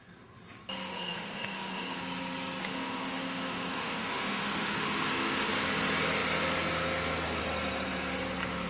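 Maruti Suzuki Alto's small petrol engine running: a steady hum that starts suddenly about a second in and grows louder toward the middle.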